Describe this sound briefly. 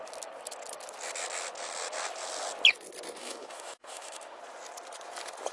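Needle file scraping along the rim of a hand-hammered copper pot's spout in light, uneven strokes.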